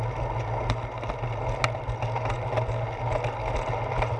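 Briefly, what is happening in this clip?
Wind rushing over a handlebar-mounted GoPro camera and bicycle tyres rolling on a concrete sidewalk: a steady deep rumble with many small knocks and rattles as the bike rides over bumps and joints in the pavement.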